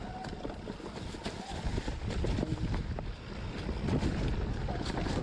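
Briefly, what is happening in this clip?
Mountain bike riding fast down a rough singletrack: tyres rumbling over dirt and rocks and the bike rattling with many small knocks, with wind buffeting the microphone.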